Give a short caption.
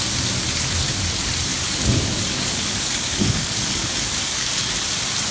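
Torrential rain pouring steadily in a thunderstorm.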